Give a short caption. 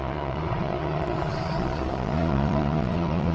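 Low, steady engine hum of a motor vehicle, holding one pitch over a rushing background noise.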